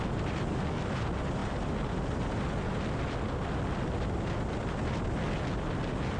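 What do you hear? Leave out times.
Steady, loud wind rush buffeting the microphone on a motorcycle at highway speed, about 70 mph, mixed with road noise. There is no engine note: the Zero is an electric motorcycle.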